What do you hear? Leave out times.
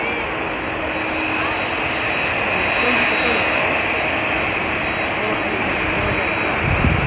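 Jet airliner engines running steadily as aircraft taxi, a dense whooshing whine.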